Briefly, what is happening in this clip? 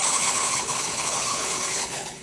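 A model train's diesel locomotive running along the track, its electric motor and wheels making a steady mechanical noise that grows louder as it passes close.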